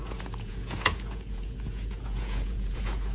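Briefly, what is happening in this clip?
A satin doll dress rustling and crinkling as it is worked onto a plastic fashion doll by hand, with light clicks of the doll's plastic limbs.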